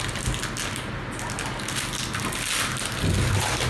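Crinkling of a Hanuta wafer's foil wrapper as it is torn open and handled, irregular crackles that are loudest about three seconds in, with a low bump there too.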